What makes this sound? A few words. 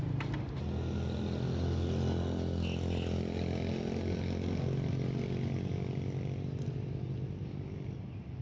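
motor scooter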